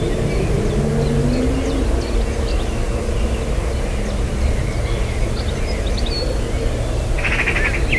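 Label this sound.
bird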